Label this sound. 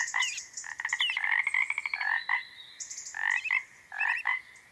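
frog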